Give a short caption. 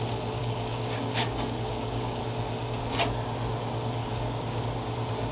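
Burgers sizzling on a grill, over a steady low hum, with a handful of sharp clicks spread through.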